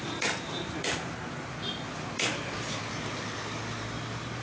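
Knife chopping through fish on a cutting board: three sharp strikes, the first two about half a second apart and the third after a longer pause, over a steady low background hum.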